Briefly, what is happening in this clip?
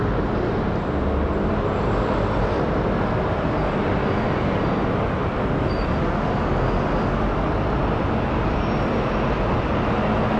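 Steady jet roar from a Boeing 787-9's twin turbofan engines as the airliner climbs out overhead after take-off.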